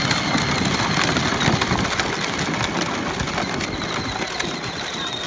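Peg-Perego Polaris electric ride-on quad driving over dirt: a thin steady whine from its electric drive, with the wheels crackling on the gravelly ground. It gets slowly quieter as the quad moves away.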